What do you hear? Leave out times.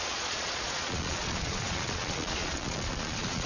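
Steady, heavy rain hissing as it falls on a wet street.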